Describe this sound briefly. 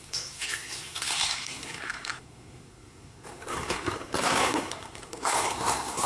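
Hands handling small cases and plastic containers and tipping beads and glitter onto slime in a glass dish: a string of separate rustles, clicks and rattles.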